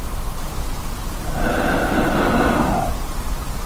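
A person's single slow breath close to the microphone, about a second and a half long, near the middle of a quiet stretch.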